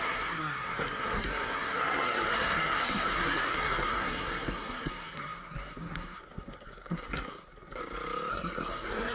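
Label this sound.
dirt bike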